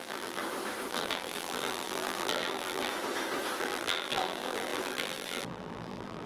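Stir-frying in a wok: a metal ladle scraping and clanking against the pan over a steady sizzling hiss, with several sharp knocks. About a second before the end it cuts abruptly to a low steady hum.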